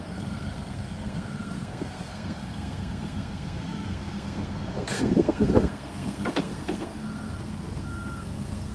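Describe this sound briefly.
Kobelco SK140SRLC-3 excavator's Mitsubishi D04EG diesel engine running steadily as the arm and bucket move.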